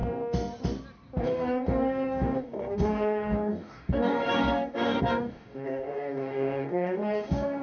Площа Перемоги, Костянтинівка, Донецька область, Украина - Игра летнего духового оркестра
Звуки сквера и игра духового оркестра